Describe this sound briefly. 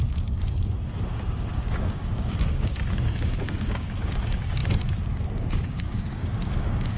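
Bicycle riding over a rough, rutted dirt and gravel road: steady wind and tyre rumble on the microphone, with frequent rattles and knocks from the bike over bumps.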